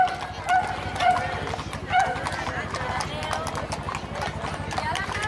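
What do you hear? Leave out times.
Several horses' hooves clip-clopping at a walk on stone paving, over a crowd's chatter.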